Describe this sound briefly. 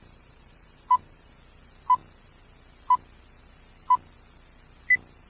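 Countdown leader beeps.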